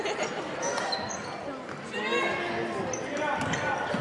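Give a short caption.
Basketball bouncing on a hardwood gym floor amid spectators' voices and shouts echoing in the hall.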